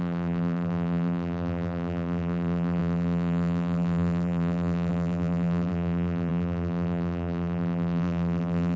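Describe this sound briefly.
Diesel engine of a Komatsu PC2000 hydraulic excavator running steadily while it loads a haul truck, its note shifting a few times as it works.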